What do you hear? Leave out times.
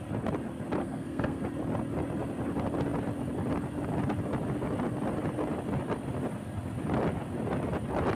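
Motorcycle engine running while the bike is ridden along a road, its pitch shifting a little as the throttle changes, with wind rushing over the microphone.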